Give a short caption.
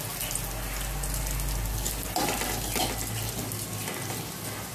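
Cumin seeds and curry leaves crackling and sizzling in hot ghee in an aluminium pot as a tempering, with asafoetida being stirred in by a steel spoon.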